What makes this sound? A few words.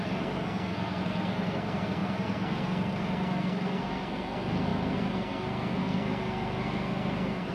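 machine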